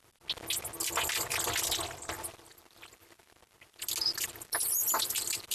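Crinkling and rustling of papers being handled: two spells of dense little crackles, each about two seconds long, with a quiet gap of about a second between them.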